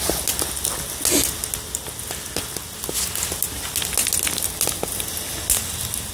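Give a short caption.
Wood-burning hobo stove with bratwursts frying in a pan on top.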